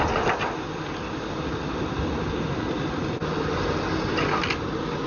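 Nissan Sentra body being dragged and rolled over by a chain: steady scraping and rumbling with a few sharp knocks, cutting off suddenly near the end.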